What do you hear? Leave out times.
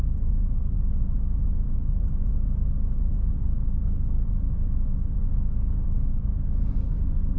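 DAF truck driving: a steady low rumble of diesel engine and road noise.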